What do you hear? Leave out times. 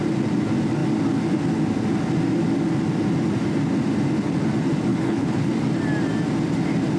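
Steady cabin noise inside a Boeing 777-300ER in flight: an even, low rumble of its GE90 engines and the airflow past the fuselage, heard from a window seat by the wing.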